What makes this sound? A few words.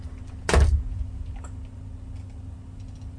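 computer keyboard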